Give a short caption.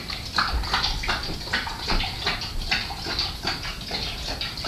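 Boxer dog eating from a stainless-steel bowl.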